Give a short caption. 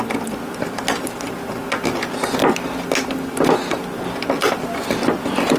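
Irregular small clicks and taps of hands handling the plastic 3D-printed controller board mount and its cooling fans while trying to remove the fans.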